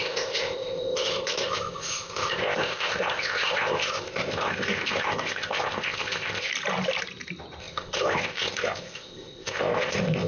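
Water splashing and sloshing in a steel bucket as two skewered whole snakehead fish are rubbed and rinsed by hand, in irregular splashes with short pauses.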